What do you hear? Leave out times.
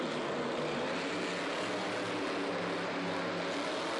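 Monster truck engines, supercharged V8s, running and revving loudly as the trucks drive the arena course, the engine note rising and falling over a constant roar.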